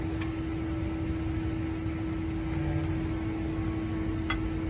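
A metal spatula clinks against a wok a few times, the sharpest clink near the end, over a steady low hum and rumble.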